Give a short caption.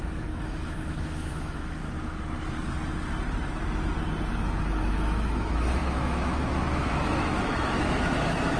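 Diesel engine of a 6122E single-drum padfoot road roller running with a steady low rumble, growing gradually louder as the machine comes close.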